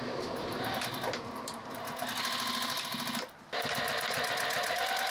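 Electric straight-stitch sewing machine stitching through blue denim with a rapid, even run of stitches. It stops briefly about three and a half seconds in, then starts again and runs louder, tacking the fabric in place.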